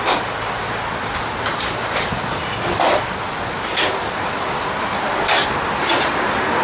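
Tin snips cutting away a part that is hitting, to shave it for clearance. About seven sharp snips come at uneven intervals, the loudest about three seconds in.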